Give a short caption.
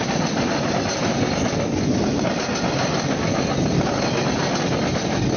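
Freight cars of a Norfolk Southern manifest train rolling past close by: a loud, steady rumble of steel wheels on rail, with clickety-clack as the wheels strike rail joints and a diamond crossing.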